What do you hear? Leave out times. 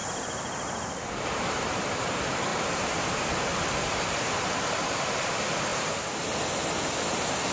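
Ocean surf.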